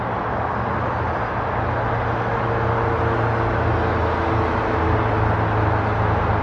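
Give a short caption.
City street traffic noise: a steady wash of engines and tyres on the road.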